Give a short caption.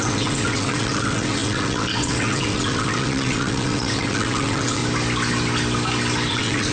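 A steady low hum of several even pitches, with scattered faint ticks and crackles over it.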